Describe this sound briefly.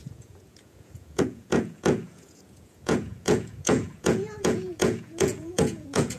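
Hammer blows on wooden planks.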